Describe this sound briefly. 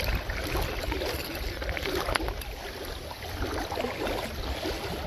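Wind rumbling on the microphone over a steady patter of rain, with small crackles and scrapes as a magnet-fishing rope is hauled in up a wet concrete boat ramp.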